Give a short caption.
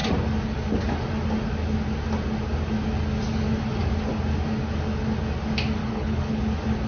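A steady low mechanical hum, with a few faint clicks of hardware being handled.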